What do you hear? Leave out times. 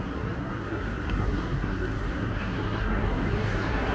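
Road traffic on a seafront street: a steady rumble of cars.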